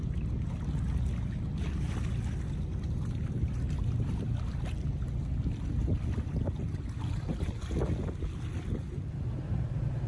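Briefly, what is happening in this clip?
Narrowboat engine running with a steady low rumble while wind gusts buffet the microphone.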